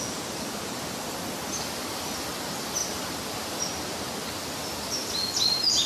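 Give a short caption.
Countryside daytime ambience.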